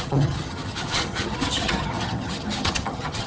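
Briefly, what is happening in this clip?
Paper and craft materials being handled on a table.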